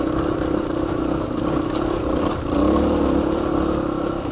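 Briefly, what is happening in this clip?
Suzuki DR350 single-cylinder four-stroke trail bike engine running under light throttle while riding.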